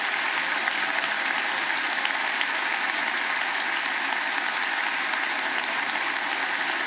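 A large audience applauding, many hands clapping in a dense, steady ovation.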